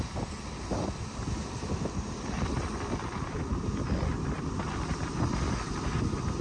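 Komatsu hydraulic excavator's diesel engine running steadily while it digs, with a few irregular knocks and wind noise on the microphone.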